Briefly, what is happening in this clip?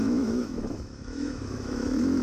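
Dirt bike engine running under way on a trail ride, its pitch rising and falling as the rider works the throttle.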